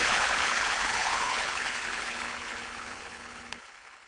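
A steady outdoor hiss, like wind or running water, fading steadily away, with a faint low hum under it and a single sharp click near the end.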